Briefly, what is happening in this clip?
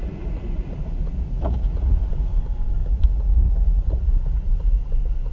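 Car-interior road noise from a dashcam: a deep, steady engine and tyre rumble as the car slows on a snow-covered road.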